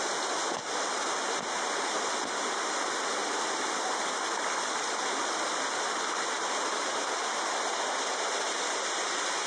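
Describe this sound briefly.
Waterfall rushing steadily as water pours over rock.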